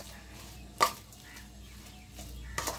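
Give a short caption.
Wood-apple pulp being mashed and mixed by hand in a stainless steel bowl, with irregular scrapes and clinks against the metal.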